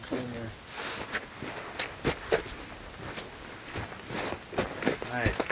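Scattered footsteps and scuffs on sandy, gravelly ground as spotters shift under a boulder, with short sharp taps and faint low voices in between.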